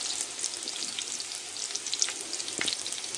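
Pork-and-beef mince cutlets sizzling in hot oil in a frying pan: a steady hiss with frequent small crackles and pops of spitting fat.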